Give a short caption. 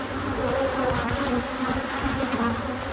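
Honeybee colony buzzing steadily in a low hum, with scattered knocks and clicks.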